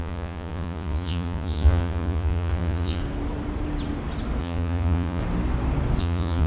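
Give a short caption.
City street ambience: a steady low traffic rumble, with small birds giving short, falling chirps several times.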